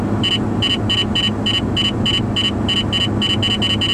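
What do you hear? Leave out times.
Valentine One radar detector sounding its Ka-band alert.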